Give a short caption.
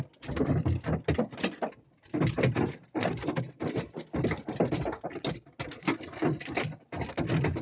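Hail and rain pounding loudly on the metal of a pickup truck and camper, heard from inside the cab: a dense, irregular drumming that surges and eases with the gusts.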